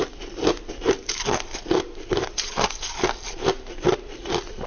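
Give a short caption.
Shaved ice being bitten and chewed close to the microphone: a fast, steady run of crisp crunches.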